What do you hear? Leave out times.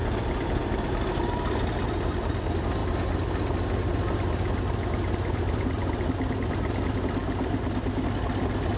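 Class 50 diesel locomotive's English Electric V16 engine running loud and steady as it draws a train of coaches away at low speed, with a faint high whine rising slowly.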